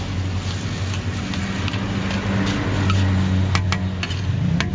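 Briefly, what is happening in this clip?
A metal spatula scraping and knocking against a large wok as fried rice is stir-fried, with a steady sizzle underneath.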